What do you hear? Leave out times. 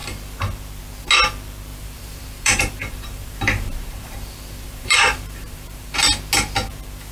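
Irregular light clicks and metallic clinks of metal bracket pieces and hand tools being handled.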